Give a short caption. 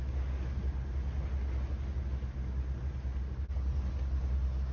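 Low, steady engine rumble.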